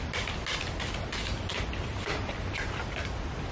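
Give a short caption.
A deck of tarot cards being shuffled by hand.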